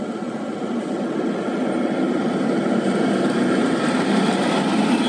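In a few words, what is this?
dump truck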